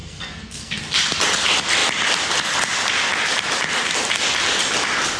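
Audience applauding: light clapping at first that swells to full applause about half a second in and holds steady.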